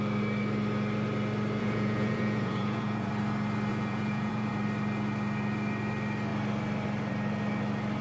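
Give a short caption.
Prochem Legend truckmount carpet-cleaning machine running steadily under load, engine and vacuum going at high speed.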